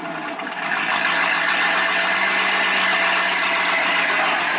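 2007 Corvette Z06's 7.0-litre LS7 V8 idling through a Corsa Extreme axle-back exhaust and H-pipe, warming up after a cold start. A steady low note that gets louder about a second in and then holds.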